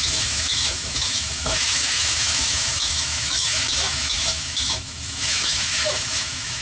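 Shredded vegetable filling of cabbage, carrot and wood ear mushroom sizzling in a hot stainless-steel wok as it is stir-fried, with a steady hiss. A metal spatula scrapes and clicks against the pan again and again, most often in the second half.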